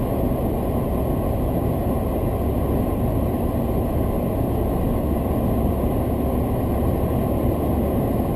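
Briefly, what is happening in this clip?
Steady road and engine noise inside a car's cabin at highway speed, a low drone that holds level throughout.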